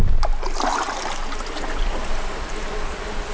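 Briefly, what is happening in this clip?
Canoe paddling on calm water: the paddle dips and swishes.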